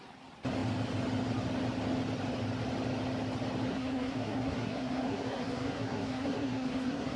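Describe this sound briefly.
Steady drone of a car ferry's engines heard on the enclosed vehicle deck.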